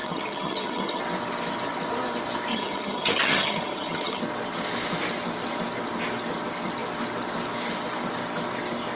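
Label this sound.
aquarium filter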